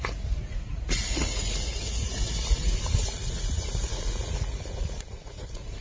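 A ladleful of banana-and-flour malpua batter is dropped into hot refined vegetable oil in an aluminium kadai. A loud frying sizzle starts suddenly about a second in and runs steadily, easing off near the end: the oil is hot enough for the batter to puff.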